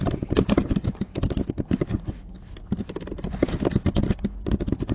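Typing on a computer keyboard: a fast, faint run of key clicks, with a short pause a little over two seconds in.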